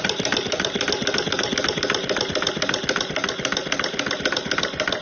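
Brass twin-cylinder flame-licker vacuum engine running over an alcohol burner, its valve gear and linkages making rapid, even clicking.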